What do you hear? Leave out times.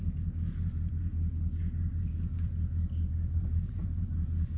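Bay boat's outboard motor running at low speed, a steady low rumble.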